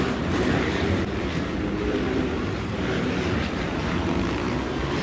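Several motocross dirt bikes racing together on a dirt track, their engines blending into one steady mix of engine noise.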